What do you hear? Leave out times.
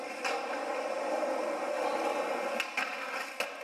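Skateboard wheels rolling on smooth concrete, with a handful of sharp clacks from the board's wood hitting the ground or the ledge.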